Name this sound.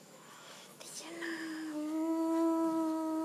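humming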